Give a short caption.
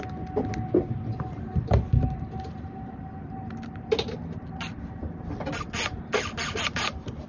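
Hard plastic rod buckle parts being handled and fitted together by hand.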